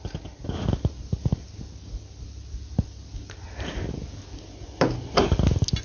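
Stainless steel bowl and plate handled while serving curry: scattered light clinks and taps, with curry poured from the bowl over rice about halfway through and a busier run of taps near the end.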